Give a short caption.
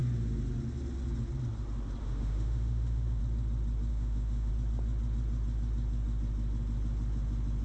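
2020 Dodge Challenger 392's 6.4-litre HEMI V8 on its factory exhaust, idling steadily.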